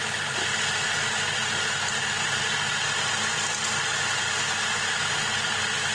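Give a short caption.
Wood lathe running steadily, its motor humming, with the even hiss of a hand tool scraping the spinning wooden blank.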